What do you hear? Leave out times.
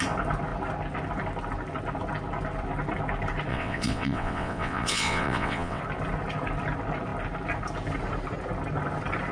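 A ladle and spoon knock and clink against a pot of soup as it is served and tasted: about nine scattered sharp clinks, one ringing briefly. They sound over a steady background of the pot simmering.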